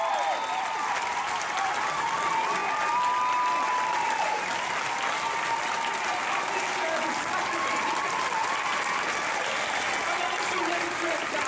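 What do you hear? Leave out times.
Theatre audience applauding steadily, with scattered voices whooping and cheering over the clapping.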